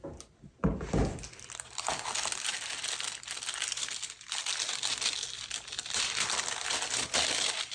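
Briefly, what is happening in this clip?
Plastic zip bags and papers crinkling and rustling as hands rummage through a polyethylene storage case.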